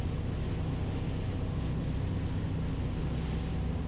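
Boat engine running steadily under way, with water rushing past the hull and wind buffeting the microphone.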